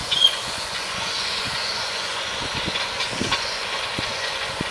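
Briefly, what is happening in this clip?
Bulldozer working in the distance, a steady mechanical rumble, with irregular low thumps over it.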